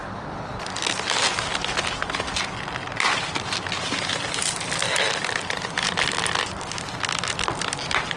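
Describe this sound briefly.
Thin plastic nursery pot being cut with scissors and torn away from a root-bound plant, the flexible plastic crackling and snapping in irregular sharp bursts. Compost rustles as the rootball is worked loose.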